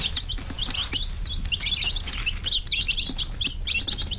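A brood of baby chicks peeping continuously, many short high chirps overlapping one another.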